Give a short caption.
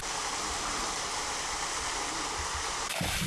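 A thin-bladed hand saw cutting a dovetail into a hardwood block in fast, continuous strokes that grow louder.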